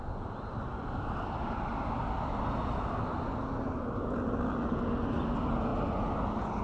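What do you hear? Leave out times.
A vehicle passing on a road nearby.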